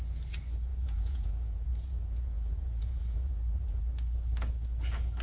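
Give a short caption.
Steady low background rumble, with faint scattered rustles and light clicks from wires and blue tape being handled.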